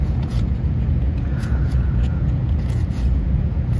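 Cardboard baseball trading cards being slid one by one off a handheld stack, rustling against each other with a few soft ticks.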